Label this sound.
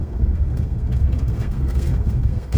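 road train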